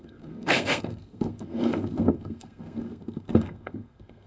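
Handling noise from an airless paint sprayer's high-pressure hose and its metal end fitting being moved about and brought up to the pump outlet: scattered clicks, knocks and rustles. The loudest knock comes just under a second in, and a sharp click about three and a half seconds in.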